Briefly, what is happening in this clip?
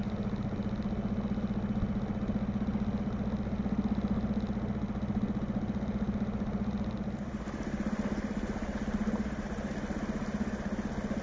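Small outboard motor on an inflatable dinghy running steadily while under way.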